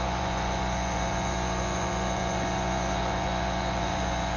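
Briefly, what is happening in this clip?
Steady electrical mains hum with faint hiss, and a few very faint ticks.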